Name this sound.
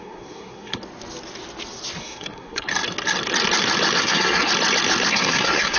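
sewing machine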